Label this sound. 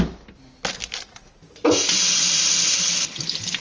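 faucet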